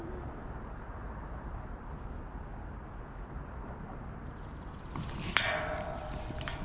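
A fishing rod cast with a quick swish about five seconds in, then a Shimano Vanford spinning reel being cranked, whirring with a fine, steady ticking. A low background rumble runs throughout.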